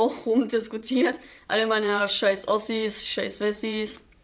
stixe - zwei schuelerinnen
Produktion: Deutschlandradio Kultur/Norddeutscher Rundfunk 2009